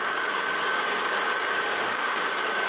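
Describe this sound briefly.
8mm film projector running: a steady mechanical whirr with rapid clatter and a constant high whine, unchanging throughout.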